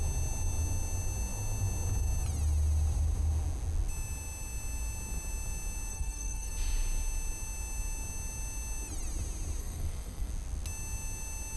the sound made by a desk lamp with burned-out bulb